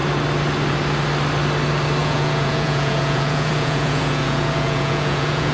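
Combine's diesel engine running at a steady speed, a constant low hum with even overtones, while the powered grain tank covers fold closed.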